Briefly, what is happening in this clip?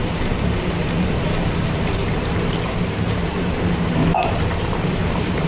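Wooden spatula stirring thick kidney-bean curry in a pan, scraping and knocking against the pan.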